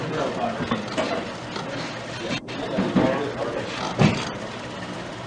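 Indistinct voices of police dispatchers at work over a steady hiss, no words clear, with a couple of sharp knocks, one near the start and one near the end.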